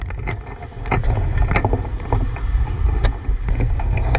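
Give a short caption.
Handlebar-mounted action camera riding on a bicycle: low wind noise on the microphone with many irregular clicks and knocks as the bike and camera mount jolt over the sidewalk.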